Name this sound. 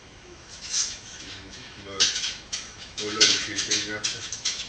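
voice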